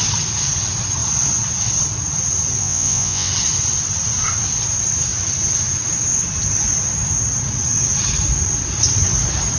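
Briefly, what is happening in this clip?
Steady, high-pitched insect chorus, swelling and easing slowly, over a low rumble, with a few faint scattered clicks.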